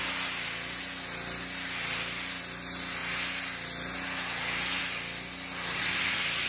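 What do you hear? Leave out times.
Pressure washer running steadily, a constant motor and pump hum under the loud hiss of the high-pressure water jet blasting across fabric cushions.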